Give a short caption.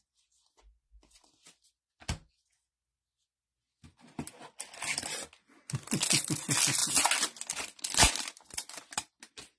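Foil trading-card pack wrappers being torn open and crinkled in two long noisy spells, with light clicks and rustles of cards being handled in between.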